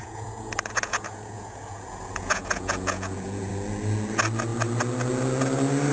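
A motor vehicle's engine passing on a road, its pitch rising gradually as it grows louder toward the end. A few sharp clicks come in the first half.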